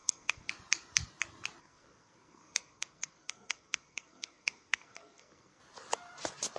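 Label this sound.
clicking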